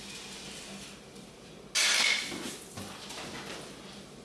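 Cork underlayment sheet being split in half and handled: a sharp, noisy crack about two seconds in that fades over about half a second, then a lighter knock a second later.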